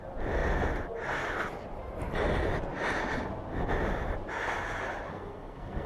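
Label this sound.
breathing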